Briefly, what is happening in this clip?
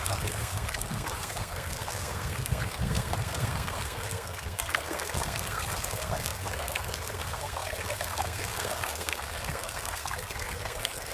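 River water flowing steadily over a shallow, rippled run: an even rushing hiss, with a low rumble underneath that swells and fades.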